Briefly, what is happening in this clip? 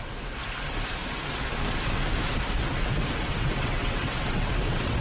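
Loud rush of water surging and splashing against a Dacia Duster SUV as it drives through a deep water crossing, with a low engine rumble underneath.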